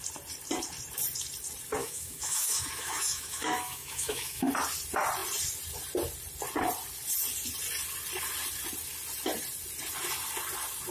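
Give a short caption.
Sliced onions and ginger-garlic paste sizzling in hot oil in a large aluminium pot: a steady hiss, with a wooden spatula stirring and scraping against the pot in irregular clicks and knocks.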